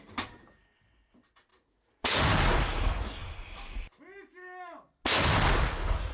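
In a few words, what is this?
self-propelled gun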